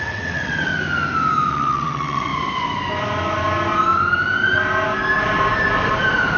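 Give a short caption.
Fire engine siren sounding a wail that sweeps slowly up and down.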